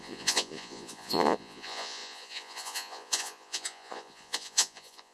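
Scattered sharp clicks and knocks of an airsoft skirmish: airsoft gunshots and BBs striking wooden cover. There is one louder thud about one and a half seconds in, and the sound cuts out abruptly near the end.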